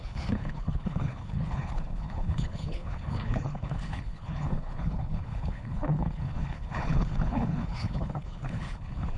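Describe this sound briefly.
Wind buffeting the camera's microphone in an uneven low rumble, with scattered splashes and knocks from kayak paddle strokes in the water.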